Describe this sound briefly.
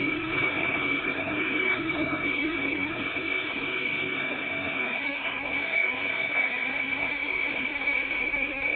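Desktop computer fans running with a steady high-pitched whine over a lower hum, the whine typical of a failing fan.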